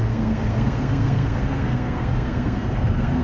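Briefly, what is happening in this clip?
Car engine running with steady road noise, heard from the moving vehicle as it drives along a mountain road: a continuous low hum under a constant rush.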